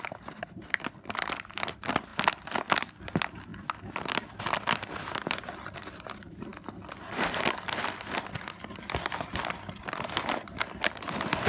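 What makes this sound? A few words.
chip bag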